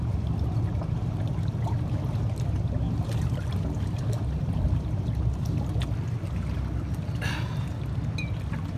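Lake water trickling and lapping at the shoreline under a steady low wind rumble on the microphone, with a few brief clicks and knocks about three and a half and seven and a half seconds in.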